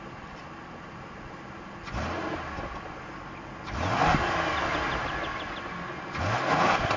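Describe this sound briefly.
Ford Taurus exhaust note through a 3-inch tailpipe tip, heard at the tip.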